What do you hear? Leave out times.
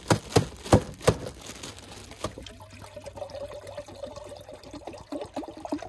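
Sharp clinks and knocks of metal camp-stove parts being handled and set down on a wooden table.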